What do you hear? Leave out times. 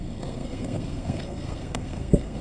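Saab car door opening and a person climbing out onto snow.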